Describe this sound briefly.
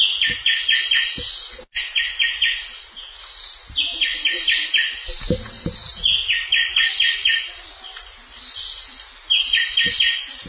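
A recorded bird call played on a loop as a trapping lure.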